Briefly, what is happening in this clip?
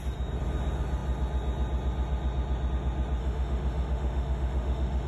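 NJ Transit Multilevel commuter train moving past close by: a loud, steady low rumble with a fast regular throb.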